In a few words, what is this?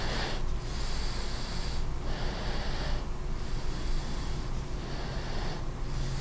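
breathing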